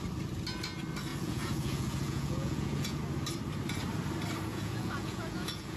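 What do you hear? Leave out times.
Onions and tomatoes sizzling on a large flat griddle, with a metal spatula repeatedly scraping and clicking against the griddle surface.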